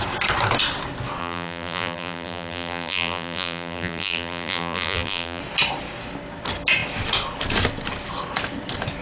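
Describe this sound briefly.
A person eating with chopsticks: irregular short smacks and clicks of chewing, with chopsticks picking at dishes.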